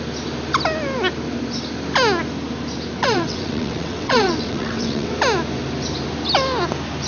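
Pet green parakeet calling over and over, about once a second: each call a short screech that falls steeply in pitch.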